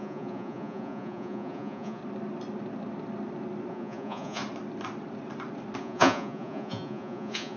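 Kitchen knife knocking on a plastic cutting board while crab is cut: silent for the first four seconds, then a few sharp, irregular knocks, the two loudest about two seconds apart, over a steady background hum.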